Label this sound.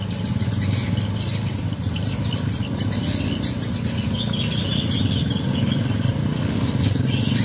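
birds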